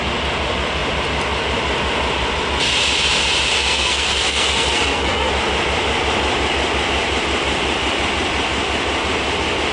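ALCO FPA and S1 diesel locomotives, with a passenger coach behind, running across a steel girder bridge: a steady low engine throb under a broad rumble. A hiss comes in about two and a half seconds in and stops suddenly about two seconds later.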